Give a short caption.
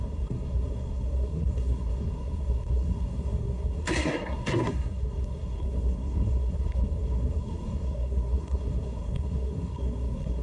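Pistol shots over a low, steady rumble.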